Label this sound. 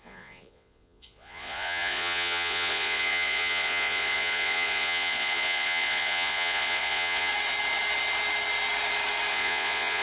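heat gun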